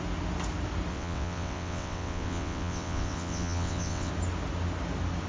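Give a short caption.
Steady city rain, an even hiss over a low traffic rumble.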